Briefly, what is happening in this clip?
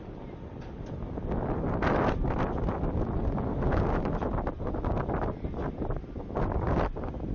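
Wind rushing over the microphone of a camera riding on a high tower swing ride as it circles.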